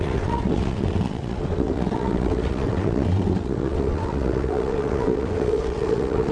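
Amtrak Northeast Regional passenger train rolling along the track, heard from inside the coach: a steady rumble with a steady hum that grows a little stronger in the last couple of seconds.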